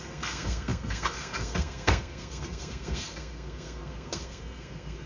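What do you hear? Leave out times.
Hands rolling and pinching off a long rope of samsa dough on a floured wooden table.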